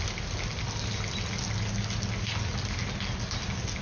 Paderewski Dr, Buffalo, NY, USA - Abandoned Walkway at Buffalo Central Terminal - Dripping Rain & Distant Trains
Buffalo Central Terminal was an active station in Buffalo, New York from 1929 to 1979. Now abandoned, much of the building infrastructure remains and there is active railroad use nearby. This recording is with a H2N as rain falls through the holes in the ceiling of the abandoned walkway and a few trains rumble slowly by in the near distance. City sounds (cars, sirens) can be heard as well (and also a swooping seagull).